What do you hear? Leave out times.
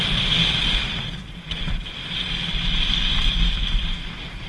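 Wind buffeting an action camera's microphone while a mountain bike rolls fast down a dirt trail, a rumble that swells and eases with speed, with a steady hiss of tyres on dirt.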